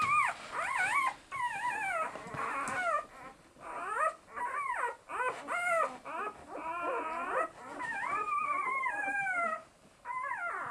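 Newborn Australian Shepherd puppies crying: a near-continuous run of high-pitched cries that rise and fall in pitch, with a brief pause near the end.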